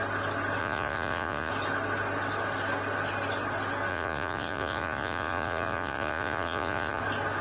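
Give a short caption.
Aquarium air-driven sponge filters and airstone bubbling: a steady stream of air bubbles rising and trickling at the water surface with fine popping ticks, over a constant low hum.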